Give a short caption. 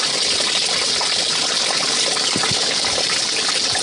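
Water trickling steadily in a small stone-lined garden pond and channel.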